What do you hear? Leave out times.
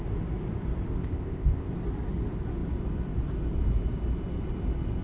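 Cabin noise inside a Boeing 737-800 accelerating down the runway for takeoff: a deep, steady rumble of the engines and the wheels on the runway. Over it runs a faint, steady high whine, and there are a few light knocks.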